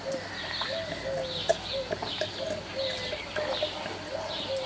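Birds calling and chirping, faint: a quick run of short repeated notes, about three a second, with higher chirps over them.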